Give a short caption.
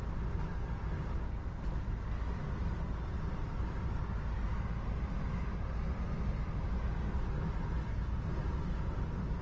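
DAF XF truck driving at a steady pace: an even drone of engine, tyres and wind with no change in level.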